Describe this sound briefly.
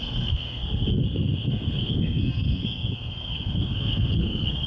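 A dense chorus of spring peepers: many overlapping short, high, rising peeps without a break, with wind gusting on the microphone underneath.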